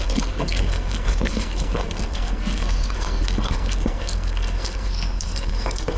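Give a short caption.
Two people chewing and crunching papri chaat (crisp fried papri wafers topped with sev), close to a table microphone: scattered crisp crunches and bites over a steady low hum.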